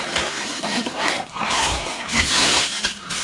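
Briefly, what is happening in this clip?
Rustling and scraping of a cardboard box and its packing as it is handled and opened, with a few light knocks.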